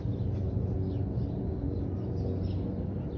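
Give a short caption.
Outdoor ambience: a steady low hum, with a few faint, short bird chirps scattered over it.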